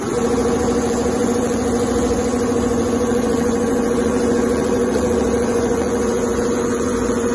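Two-head CNC leather pattern-sewing machine running: a steady mechanical hum with two strong held tones, starting just after the beginning and dying away shortly before the end.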